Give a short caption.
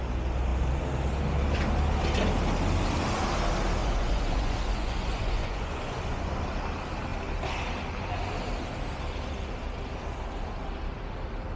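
City street traffic on wet pavement: engines rumbling and tyres hissing.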